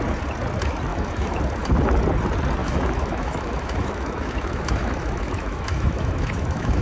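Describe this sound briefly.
Bicycle riding on a paved road, heard from a handlebar-mounted camera: a steady rush of tyre and air noise with many small clicks and rattles.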